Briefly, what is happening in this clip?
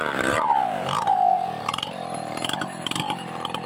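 Chainsaw cutting a large tree trunk.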